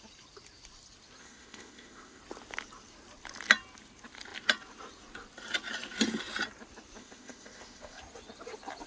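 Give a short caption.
Chickens clucking while a knife slices through a roasted chestnut-stuffed beef heart on a plate.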